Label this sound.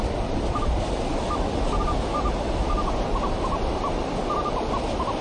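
metal detector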